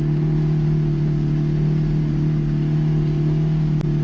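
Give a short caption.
Side-by-side UTV's engine running at a steady pitch while it drives a rough dirt trail, heard from inside the open cab.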